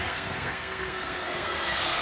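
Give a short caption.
Burnout car's engine held at high revs, its pitch rising and falling over and over as the throttle is worked, with the rear tyres spinning against the asphalt in a continuous burnout.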